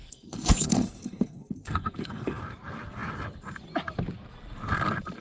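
Fishing rod and tackle handled aboard a plastic fishing kayak: a string of knocks, clicks and rustles, loudest about half a second in.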